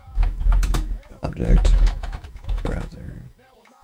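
Typing on a computer keyboard: a faint run of quick keystrokes.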